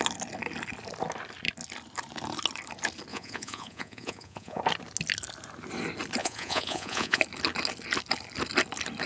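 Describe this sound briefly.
Close-miked chewing of spoonfuls of saucy Chinese bibimbap (spicy stir-fried seafood rice): wet, sticky mouth sounds and small crunches.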